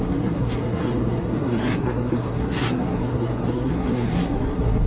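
Shop towel rubbing and swishing through a rusty leaf spring bushing hole as it is wiped clean of corrosion, a couple of soft scrubbing strokes about two and three seconds in, over a steady low rumble.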